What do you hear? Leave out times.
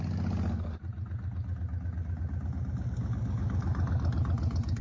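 Honda VTX1300 V-twin running through Cobra slip-on mufflers fitted with homemade lollipop inserts in place of the removed baffles, giving a deeper exhaust note.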